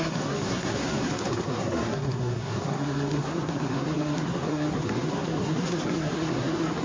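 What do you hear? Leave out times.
Old Honda motorcycle engine running steadily while riding, its low, even note over a constant rush of air and road noise.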